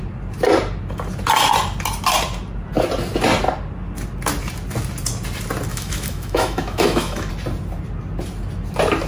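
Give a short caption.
Handling noise of a wooden gift box and the small items being packed into it: scattered knocks, clicks and light rustles.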